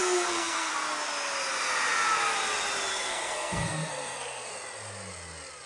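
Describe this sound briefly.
Handheld router with a chamfer bit running at full speed as it routs a chamfer along the edge of a board, a steady high whine.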